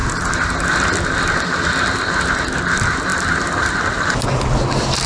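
Baitcasting reel being cranked in a retrieve, its gears giving a steady whir that stops about four seconds in. A low steady hum then starts, with a few sharp clicks near the end.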